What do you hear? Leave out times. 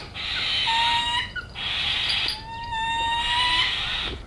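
Barn owl screeching.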